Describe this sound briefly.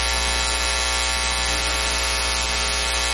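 Steady electrical mains hum, a buzz with many evenly spaced overtones, cutting in abruptly as the speech drops out. It is the sign of a broken or dropped audio feed on the live broadcast.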